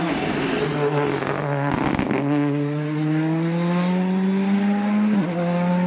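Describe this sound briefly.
Ford Fiesta rally car passing at full throttle, its engine climbing in pitch through the gears.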